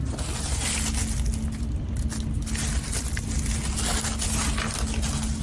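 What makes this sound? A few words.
plastic bag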